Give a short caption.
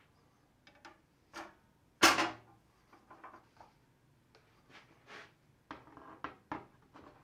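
A table saw sled's drop panel and the saw's throat plate being lifted off and set down on the saw table: a series of separate wooden and hard knocks.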